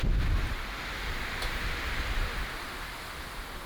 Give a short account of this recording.
wind, rest area, Binaural recordings, Sony PCM D100+ Soundman OKM II